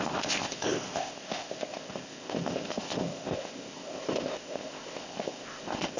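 Irregular light knocks and scuffs of sneakers shifting and stepping on a hardwood floor, ending with two sharper knocks close together.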